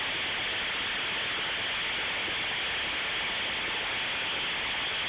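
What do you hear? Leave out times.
Router spindle of a CNC milling machine running steadily while its bit mills a copper-clad circuit board: a loud, unbroken whine and hiss of the motor and cutting.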